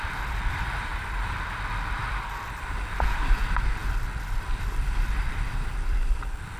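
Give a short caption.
Wind rushing and buffeting over an action camera's microphone as a skier descends, with the skis hissing over snow.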